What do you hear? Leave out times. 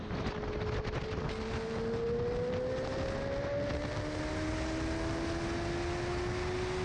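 Motorcycle engine pulling at highway speed.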